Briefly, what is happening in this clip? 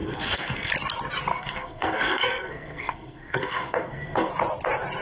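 Metal spoon stirring a thin flour-and-water batter in a ceramic bowl, clinking and scraping against the bowl in quick, irregular strokes.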